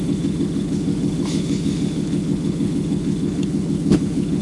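Steady low background rumble with a faint high whine over it, and a faint tick about one and a half seconds in; no shot is fired.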